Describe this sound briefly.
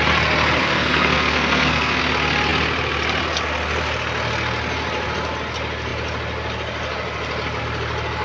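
Tractor diesel engine running steadily under load as it pulls a spring-tine cultivator through dry soil.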